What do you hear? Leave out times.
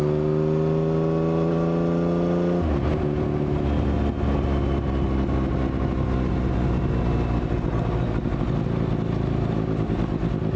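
2019 Yamaha MT-09's three-cylinder engine through an Akrapovic carbon full-system exhaust with no dB killer, accelerating hard.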